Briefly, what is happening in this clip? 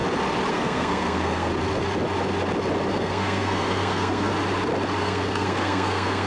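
Loud vehicle engine noise across several clips.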